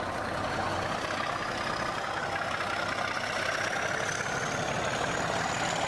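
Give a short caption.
English Electric Class 37 diesel locomotive working hard as it hauls a passenger train away.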